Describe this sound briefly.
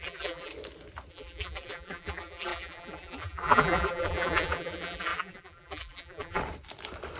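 Hands crushing and rubbing chunks of gym chalk mixed with fabric softener, a dense crackly crunching and crumbling.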